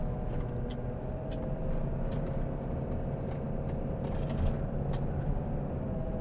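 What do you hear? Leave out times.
Pickup truck driving on a gravel road, heard from inside the cab: a steady low road and engine rumble with a faint whine that drifts slightly in pitch, and scattered light ticks.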